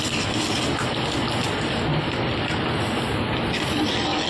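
Water boiling in an aluminium kadai, a faint bubbling hiss with scattered light clicks of a steel spoon against the pan. Near the end the level rises briefly as rava (semolina) is poured into the boiling water and stirred.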